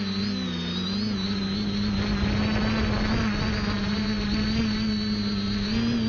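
The X550AIOP quadcopter's four electric motors and propellers whining steadily, heard from on board the aircraft, their pitch wavering slightly as the throttle shifts. A rough low rumbling noise runs underneath.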